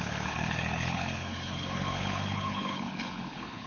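An engine running steadily at idle, a low even hum. A faint high whine sits over it for a couple of seconds in the middle.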